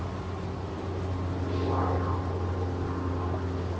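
Outdoor background: a steady low hum, with a faint passing vehicle that swells and fades about two seconds in.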